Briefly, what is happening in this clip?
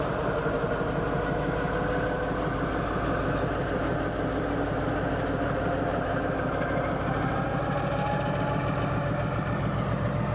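Diesel engine of a Ganz-MÁVAG D1 diesel multiple unit pulling away from a stop.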